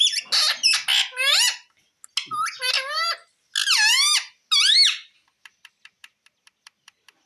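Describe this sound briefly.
Indian ringneck parakeet calling and chattering in five bursts of high, swooping-pitch notes.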